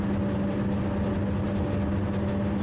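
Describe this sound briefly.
A moving train heard from inside the driver's cab: a steady, unchanging low hum and running drone.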